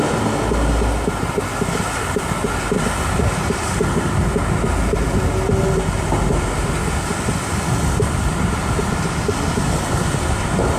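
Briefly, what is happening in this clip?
City street ambience on a busy sidewalk.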